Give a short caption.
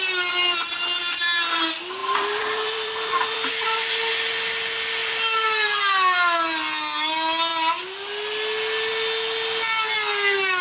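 Dremel rotary tool with a small cutting disc grinding into the hard plastic of a model bridge part. A high motor whine that sags in pitch each time the disc bites into the piece and climbs back as it frees up, several times over.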